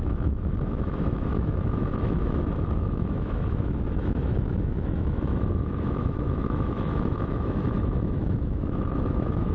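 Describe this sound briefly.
Motorcycle cruising at highway speed: a steady engine and road drone with wind rushing over the microphone, and a steady high whine riding over it.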